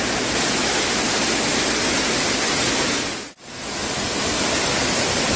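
Waterfall cascading over rock slabs, a steady loud rush of water. About two-thirds of the way through it cuts out suddenly for a moment, then comes back over about a second.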